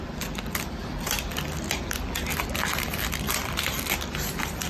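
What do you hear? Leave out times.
Wrapping paper around a small handmade paper-flower bouquet crinkling and rustling in the hands as it is folded and tied, in irregular crackles.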